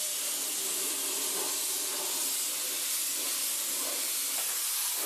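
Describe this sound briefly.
Compressed-air gravity-feed spray gun spraying primer: a steady, loud hiss of air and atomised paint that cuts out briefly a few times.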